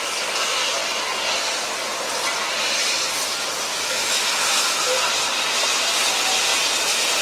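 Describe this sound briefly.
Passing steam excursion train with a diesel in its consist.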